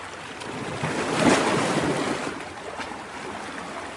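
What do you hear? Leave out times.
Ocean surf washing over rocks.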